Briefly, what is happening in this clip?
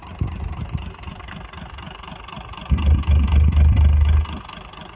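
Used truck diesel engine with a mechanical injection pump, running out of the vehicle on a test run and idling steadily.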